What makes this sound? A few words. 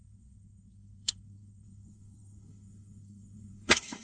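suppressed rifle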